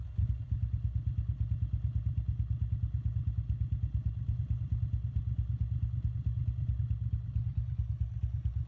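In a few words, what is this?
motorcycle engine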